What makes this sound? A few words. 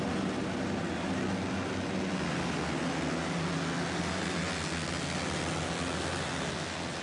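motorcycles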